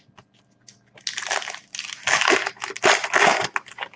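Foil wrapper of a trading card pack crinkling as it is handled and opened, in a run of crackling bursts from about a second in until near the end. There are a few light ticks of cards being handled before it.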